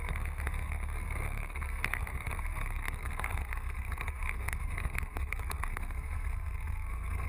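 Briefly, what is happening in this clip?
Racing lawn tractor's engine running under load, heard close up from its hood, with wind noise on the microphone and scattered sharp clicks.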